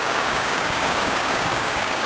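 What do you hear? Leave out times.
Heavy rain pouring down in a steady downpour.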